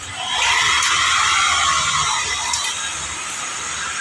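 A passing vehicle on the street: its noise swells about half a second in and fades away over the next two seconds.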